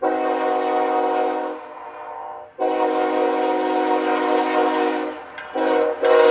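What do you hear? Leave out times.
BNSF diesel locomotive horn sounding a series of blasts, several long and one short, ending long, long, short, long: the standard grade-crossing warning.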